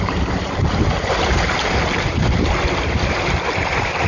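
Wind buffeting the microphone over the rush of water churned up in the wake behind a moving boat, with uneven low gusts throughout.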